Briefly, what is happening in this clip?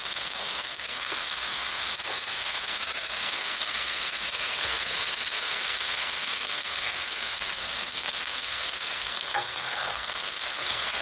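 Beef steak searing in a cast-iron skillet, its fat sizzling steadily.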